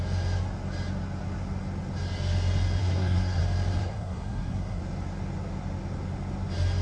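Mired tracked excavator's diesel engine running under load, with a high squeal that comes and goes, longest about one and a half seconds in and again near the end, as the machine tries to turn its tracks.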